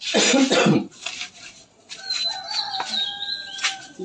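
A person coughs twice in quick succession, then a rooster crows in one long call through the second half.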